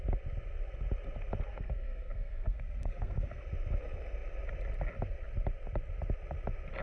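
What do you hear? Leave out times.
Water sloshing and gurgling around a camera held under the surface, with many small crackles and a low rumble.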